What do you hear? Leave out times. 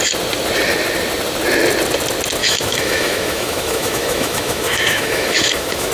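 A shotgun being handled.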